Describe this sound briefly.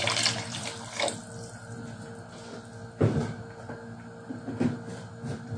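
Water poured into a large aluminium cooking pot of chopped vegetables to make the soup broth.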